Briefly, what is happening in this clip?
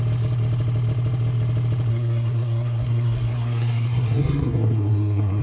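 Two-stroke snowmobile engine under way.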